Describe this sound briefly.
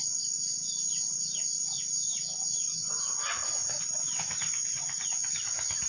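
Forest insect chorus.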